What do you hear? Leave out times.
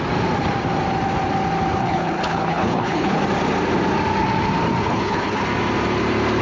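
Racing kart's engine running at speed on a lap, heard from on board over a steady noisy rush.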